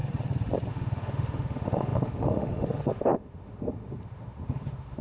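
Motorcycle engine running steadily under way, with wind noise on the microphone. About three seconds in there is a loud short bump, after which the wind hiss drops away.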